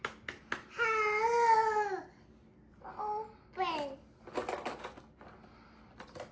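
A quick run of about seven hand claps, then a toddler babbling and squealing, with one long, wavering vocal sound about a second in and a falling one near the middle.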